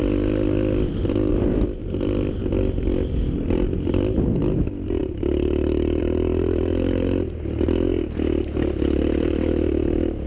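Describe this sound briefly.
Dirt bike engine running while riding, its pitch rising and falling as the throttle is opened and closed.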